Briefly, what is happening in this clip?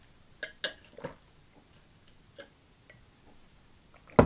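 A metal spoon clinking and scraping on a ceramic plate while fried rice is scooped up, with a handful of sharp clinks spread through, and soft chewing between mouthfuls.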